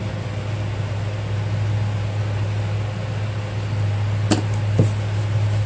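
A steady low hum fills the room, with two light clicks about half a second apart, roughly four and a half seconds in, as a paintbrush is set down on the table.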